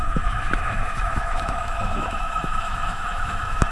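Muffled underwater ambience picked up by a diving camera: a steady low rumble with a faint steady hum above it, and a few faint clicks.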